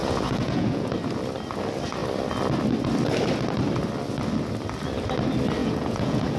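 Fireworks and firecrackers going off, a dense irregular string of bangs and crackles that cuts off suddenly near the end.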